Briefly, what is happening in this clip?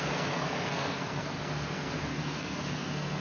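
Wood-chip hammer mill crusher and its blower running on electric motors: a loud, steady rushing of air and sawdust over a low hum, swelling louder for a moment several times.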